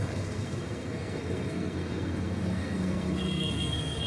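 Steady low engine hum of road traffic. A high steady tone, like a vehicle beep, comes in near the end.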